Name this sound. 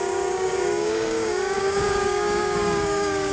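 quadcopter motors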